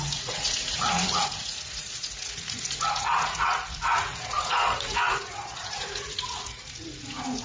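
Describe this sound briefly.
Hot cooking oil sizzling steadily in a frying pan as breaded chicken nuggets deep-fry. Indistinct voices come and go in the background.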